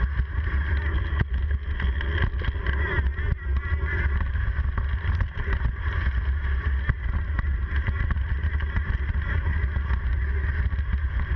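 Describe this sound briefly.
Mountain bike riding fast down a dirt singletrack, heard through a GoPro: a steady deep rumble of wind and trail vibration on the camera, with a constant stream of small knocks and rattles as the bike runs over the bumps.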